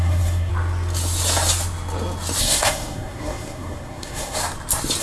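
A hand rubbing and squeezing a crumbly flour-and-semolina dough mixture in a stainless steel bowl: irregular soft scraping strokes, with a light click against the bowl about three seconds in. A low hum fades out in the first two seconds.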